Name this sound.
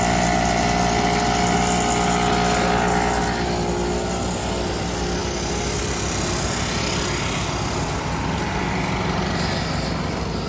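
engine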